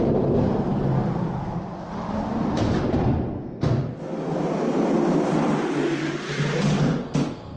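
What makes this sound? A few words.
toy car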